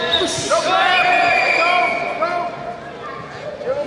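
Several voices shouting over one another in a large hall, loudest in the first two seconds and then tailing off.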